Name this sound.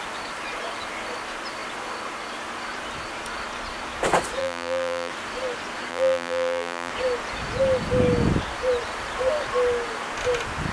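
bird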